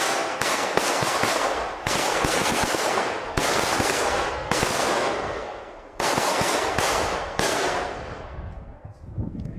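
A ring of firecrackers, a heksenkring, going off in rapid chain succession. It makes a dense, continuous crackle of sharp bangs, with fresh surges every second or so, that thins out near the end.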